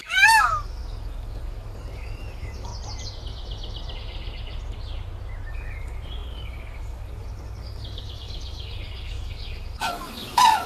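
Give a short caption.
Bird calls.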